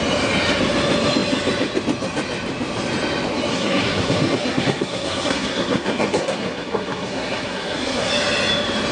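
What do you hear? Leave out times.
A CSX intermodal freight train of double-stack container cars and well cars passing at speed: a continuous rumble of steel wheels with rapid clicking over the rail joints, and a steady tone running through it.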